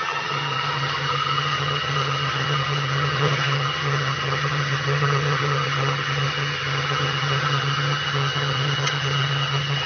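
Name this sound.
cooling fan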